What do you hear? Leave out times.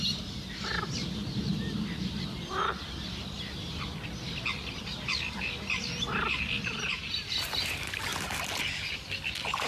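Small birds chirping and singing continually in the reeds around a pond.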